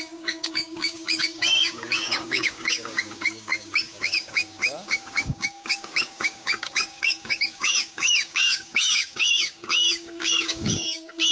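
A rapid series of short, high, arching animal calls, about three to four a second, growing louder in the second half, over a steady low hum.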